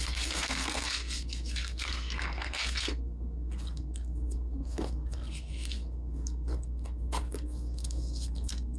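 Paper rustling and crinkling for about four seconds as pages are handled, then a few faint scattered clicks and taps.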